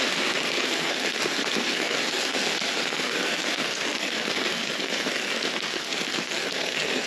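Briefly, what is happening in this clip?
Steady rain falling, with many small raindrop ticks.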